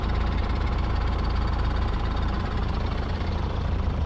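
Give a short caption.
John Deere 6310 tractor's turbocharged diesel engine running steadily through its new stainless-steel exhaust.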